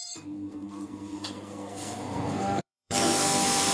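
Electric pulverizer flour mill running, a steady motor hum that grows louder. After a sudden break, a much louder, even, noisy grinding follows as rice is poured into the hopper.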